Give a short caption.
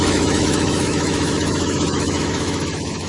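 Cummins M11-G2 inline-six diesel engine of a 250 kW generator set running at steady governed generator speed, a constant low even drone.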